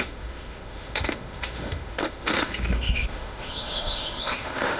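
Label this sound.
handling knocks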